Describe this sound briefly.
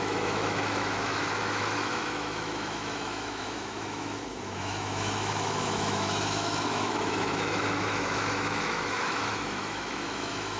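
Sonalika 740 DI tractor's diesel engine running at full speed as it drives over paddy straw.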